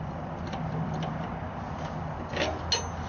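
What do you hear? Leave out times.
Steel wrenches clinking and tapping against a hydraulic hose fitting and valve as the fitting is tightened: irregular sharp metallic clicks, several in quick clusters.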